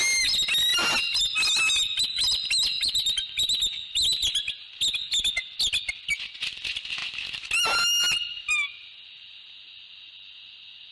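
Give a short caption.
Bald eagles at the nest.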